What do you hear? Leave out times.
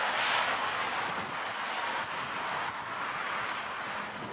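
Airbus A350 XWB's Rolls-Royce Trent XWB turbofans running as the airliner rolls along the runway.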